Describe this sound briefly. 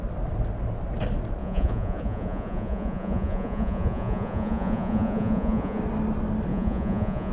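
Steady low rumble of riding a Trek Farley 9.6 fat bike: wind on the microphone and road noise.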